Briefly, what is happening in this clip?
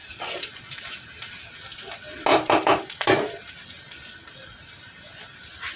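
Metal spatula scraping and clacking in a wok of onions and green chillies frying gently.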